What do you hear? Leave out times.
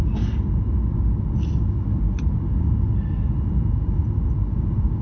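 Steady, low cabin rumble inside a Boeing 737-800 on approach with flaps extended: its CFM56 engines and the airflow over the airframe, with a faint steady whine.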